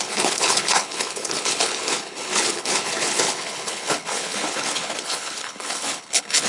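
Plastic postal bag crinkling as it is pulled and torn open by hand and the plastic-wrapped contents are handled, with a louder sharp crackle about half a second in.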